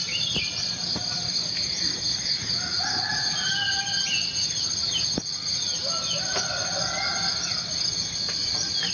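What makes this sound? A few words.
rooster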